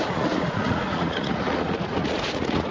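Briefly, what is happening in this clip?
Several drift cars running hard together in a line, engines held at high revs and tyres squealing as they slide, in a dense continuous wall of sound.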